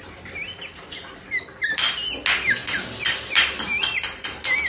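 Capuchin monkey squeaking: faint high chirps at first, then from about two seconds in a quick run of louder, sharp squeaks, several a second.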